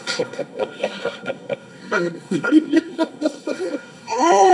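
People laughing in quick, rhythmic bursts. Near the end comes one long, high-pitched wail from a baby who has just eaten wasabi.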